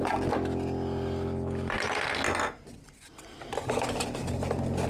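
Plastic travel plug adapters and a cardboard box being handled: a few light clicks and clatters, with a louder scraping rustle about two seconds in. A steady low hum runs underneath and cuts out briefly just after the scrape.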